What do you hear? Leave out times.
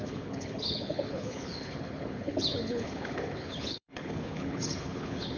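Rock pigeons cooing softly.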